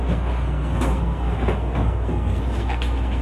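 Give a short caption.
Steady low drone of the tanker's machinery throughout the accommodation, with a few sharp knocks and footsteps as a steel cabin door is pushed open and someone goes down a stairway.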